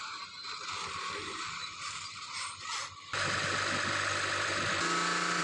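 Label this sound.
dump truck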